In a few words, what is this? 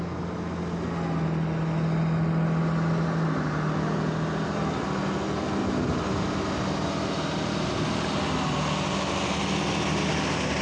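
diesel engine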